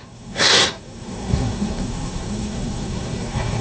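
A single short breath through the nose, about half a second in. After it only a faint steady low hum remains, with a small tick near the end.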